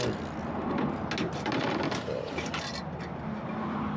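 Hand cutters clipping through the bars of a white plastic egg-crate grid, a quick run of sharp plastic snaps and clicks with the grid rattling, over roughly the first three seconds.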